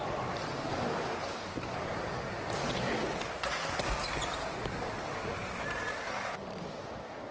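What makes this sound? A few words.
skateboard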